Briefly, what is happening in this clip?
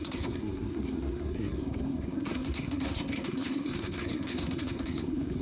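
Tenrit Foodtec automatic asparagus peeling machine running: a steady motor hum under water spraying.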